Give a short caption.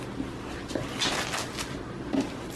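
Clear plastic shrink-wrap on an iPad box being cut with scissors and peeled off: irregular crinkling and tearing, with many sharp clicks and a few louder rustling bursts.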